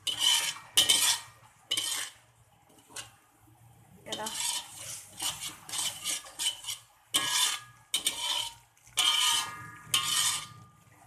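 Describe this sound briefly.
Lemongrass stalks struck with a knife on a plastic chopping board: quick runs of sharp knocks.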